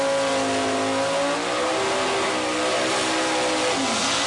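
Big-block V8 drag cars held at high revs in a burnout, rear tyres spinning in smoke. The engine note holds high and steady, then drops sharply about four seconds in and starts climbing again near the end.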